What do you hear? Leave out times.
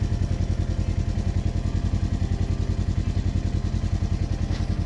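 A vehicle engine heard from inside the cab, a steady low hum while driving a snow-covered track.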